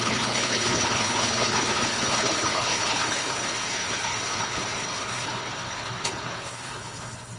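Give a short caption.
Metal lathe running steadily with its chuck spinning.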